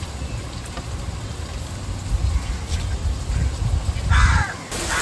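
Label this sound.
bird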